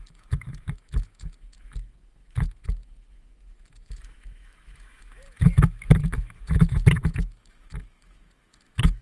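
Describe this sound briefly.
Mountain bike rattling and knocking as it rolls over a rough, snow-patched dirt road: irregular clunks and jangles from the frame and chain.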